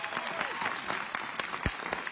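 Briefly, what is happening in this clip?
Audience applause breaking out suddenly and loudly, a dense run of many hands clapping.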